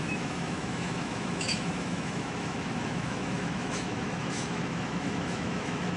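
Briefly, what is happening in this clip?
Steady roar of gas burners in a glassblowing studio: the furnace and glory hole firing.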